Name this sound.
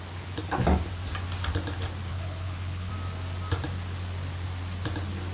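computer mouse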